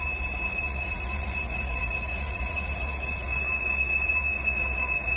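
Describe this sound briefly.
EMD-built WDP4 diesel-electric locomotive's 16-cylinder two-stroke engine running as the locomotive rolls slowly past close by: a steady low rumble with a constant high-pitched whine over it.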